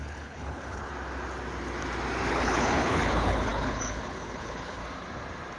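A car passing by on an asphalt road, its engine and tyre noise swelling to a peak about halfway through and then fading as it drives away.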